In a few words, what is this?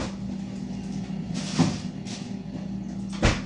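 knocks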